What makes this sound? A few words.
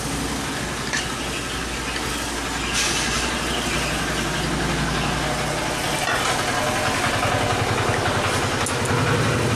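engine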